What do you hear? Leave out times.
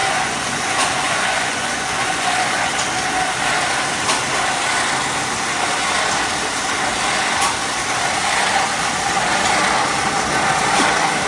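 Small 50 kg chocolate refiner conche running on test.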